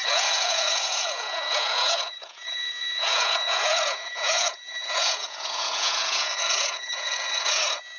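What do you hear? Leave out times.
Electric drive motor and gears of a 1/18 scale Team Losi RC rock crawler whirring in repeated stop-and-start bursts as the throttle is worked, over a steady high-pitched whine.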